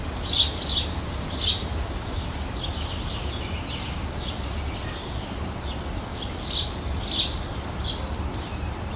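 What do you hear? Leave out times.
Small birds chirping faintly: many short, high chirps, in quick runs at times, over a steady low background rumble.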